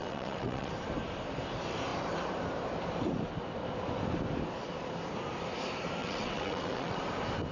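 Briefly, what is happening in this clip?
Jet airliner engines running, a loud steady rush of engine noise with a thin high whine through most of it.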